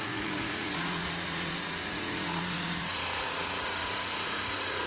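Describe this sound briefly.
Makita jigsaw running steadily as its blade saws a curved cut through a wooden board.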